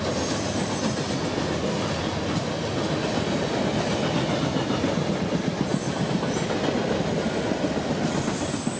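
Freight cars of a long train rolling past at speed, a steady heavy rumble with rapid clattering of wheels over the rail joints. A thin, faint high squeal comes in twice near the end.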